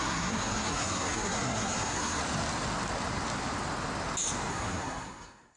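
Steady outdoor street ambience, an even rushing hiss of distant traffic, with one brief high-pitched sound about four seconds in; it fades out near the end.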